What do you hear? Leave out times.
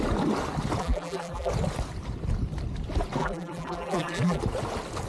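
Water sloshing and splashing around an electric hydrofoil (eFoil) board as it moves off from the dock.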